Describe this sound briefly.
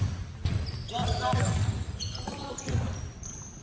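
Basketball bouncing repeatedly on a hardwood gym floor during a full-court pickup game, with players' voices calling out between and over the bounces.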